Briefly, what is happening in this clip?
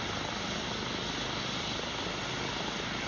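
Eurocopter EC135 helicopter running on the ground, rotors turning, with a steady turbine whine over the rotor noise.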